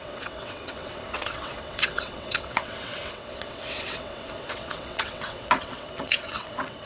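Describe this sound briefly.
Soft, powdery freezer frost crunching in irregular crisp crackles and crunches.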